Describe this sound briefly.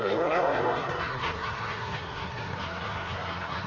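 Heritage train with diesel locomotive 4501 leading steam locomotive 3801 running past and away, a steady rumble with a fast, regular beat that slowly fades.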